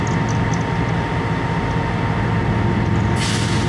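BNSF ES44C4 diesel-electric locomotive, a GE GEVO-12 V12, running as it approaches with a steady low rumble. A burst of hiss starts about three and a half seconds in.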